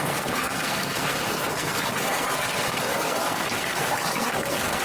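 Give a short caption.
Two polar bears wrestling in a pool, their bodies churning the water into steady splashing and sloshing.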